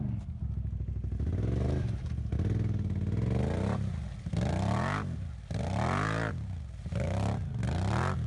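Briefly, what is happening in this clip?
ATV engine revving up and down over and over as the quad churns through a muddy bog, with scattered knocks and scraping.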